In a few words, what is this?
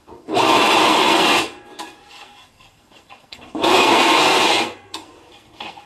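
drill press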